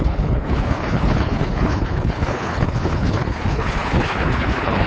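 Wind buffeting the microphone of a motorcycle riding at road speed: a steady, deep rushing noise with no clear engine or motor note above it.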